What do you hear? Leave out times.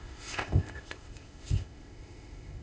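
Irregular knocks and taps of a firefighter's boot and composite helmet being handled on a table, the helmet lifted and turned over.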